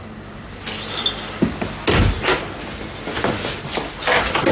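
A bunch of keys jingles, then a door is shut with two solid knocks and locked with a key, followed by a few lighter clicks.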